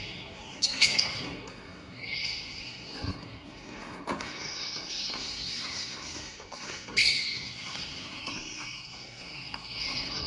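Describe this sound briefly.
Lovebird chattering steadily in high, scratchy twitters, broken several times by loud, sharp shrill calls.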